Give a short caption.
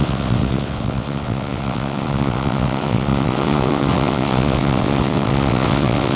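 Ocean surf breaking and washing up the beach, with wind rumbling on the microphone.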